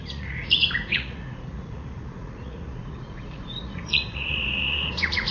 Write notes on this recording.
Un rossignol chante dans un buisson entre la voie ferrée et les bords du lac du Bourget nullement effrayé par les passages de trains. Circulation des véhicules, sur la RD991 quelques instants laissés à l'expression naturelle.